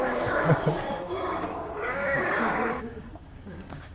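Recorded lion roaring, played through a phone's small speaker, fading off about three seconds in.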